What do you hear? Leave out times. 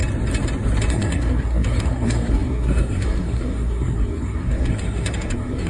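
Car engine and tyre rumble heard from inside the moving car's cabin: a steady low drone.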